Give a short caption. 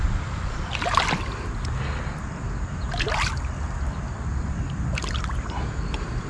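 Shallow creek water trickling and sloshing, with a few brief splashes as a hooked channel catfish is landed by hand in the shallows.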